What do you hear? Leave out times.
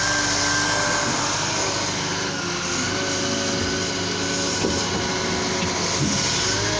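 Liebherr L554 wheel loader's diesel engine running, its pitch rising and falling several times as the machine drives and works the bucket.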